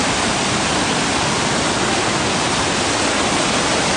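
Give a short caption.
Whitewater rapids of a mountain river rushing below a footbridge.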